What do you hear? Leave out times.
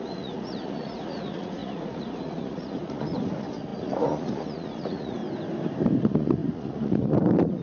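Vehicle driving along a rough dirt road: a steady rumble of engine and tyres with some wind on the microphone.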